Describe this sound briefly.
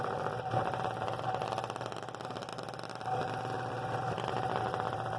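Scroll saw running with a number 7 blade cutting a mahogany blank at a 28-degree bevel: a steady, fast buzz of the reciprocating blade.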